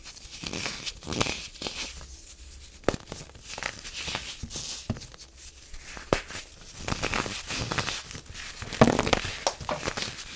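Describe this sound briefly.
Hands crushing and crumbling pieces of molded baking soda in a bowl: a dry, gritty crunching and crackling with many small sharp snaps.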